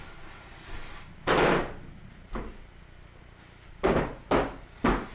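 Knocks and thumps of a wooden kitchen chair being moved and bumped against the kitchen units: a sharp knock at the start, a heavier thump just under one and a half seconds in, then three or four quicker knocks in the second half.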